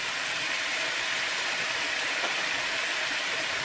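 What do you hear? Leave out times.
Chicken pieces in curry spices frying in a pan, a steady, even sizzle.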